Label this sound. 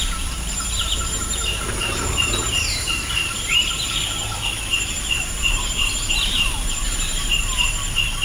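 elephant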